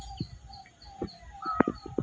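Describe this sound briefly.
Domestic hens clucking and chicks peeping while they forage.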